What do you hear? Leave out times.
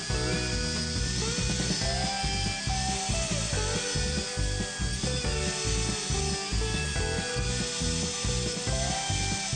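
Belt sander running steadily while a steel kiridashi blank is pressed against the moving belt, grinding in the blade's bevel.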